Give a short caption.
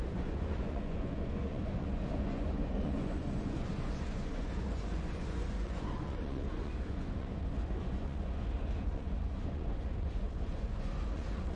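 Steady loud low rumble of a moving freight train heard from aboard, wheels and car body running on the rails without a break.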